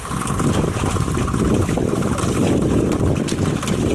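Wind rumbling on the microphone over the wash of a pedal-driven PVC-pipe water bike's paddle wheel moving through water, with faint clicks from the drive.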